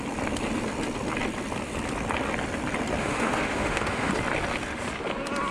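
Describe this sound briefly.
Giant Trance E+3 electric mountain bike being ridden down a trail: a steady rush of tyre and riding noise with a few sharp knocks and rattles from the bike.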